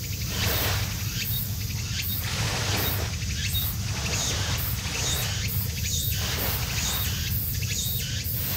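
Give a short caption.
Outdoor ambience: insects chirping in short, repeated high pulses over a low, steady rumble.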